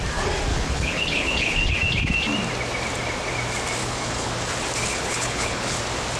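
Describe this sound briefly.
Outdoor ambience.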